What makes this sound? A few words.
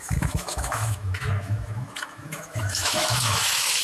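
leaves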